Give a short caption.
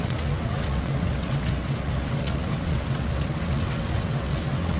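A fully involved wood-frame house fire burning, with many sharp crackles and pops from the burning timber over a dense steady noise. A steady low hum runs underneath.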